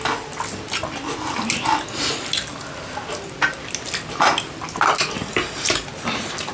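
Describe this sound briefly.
A person eating rice and egg curry with her fingers: chewing and mouth sounds with scattered soft clicks.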